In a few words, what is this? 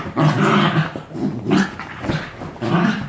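dog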